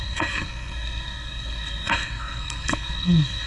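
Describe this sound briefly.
Chef's knife slicing a banana pepper on a plastic cutting board: a few sharp knocks as the blade meets the board.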